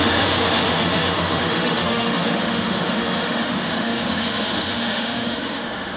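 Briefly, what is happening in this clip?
Union Pacific diesel locomotives passing at close range: a steady engine drone with wheel and rail noise, fading gradually as they move away.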